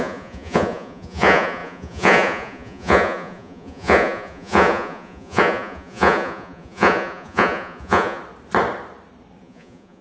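Kitchen knife chopping carrots on a wooden cutting board: a steady, unhurried knock about every two-thirds of a second, thirteen strokes in all, stopping shortly before the end.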